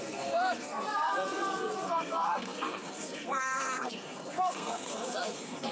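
Indistinct shouts and calls from several voices at a distance, with no clear words, over a steady faint hiss.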